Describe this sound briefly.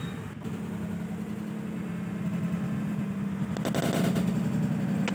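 Small hammer tapping quickly and repeatedly on the steel end plug of a spring air pistol, driving it out against the mainspring's tension.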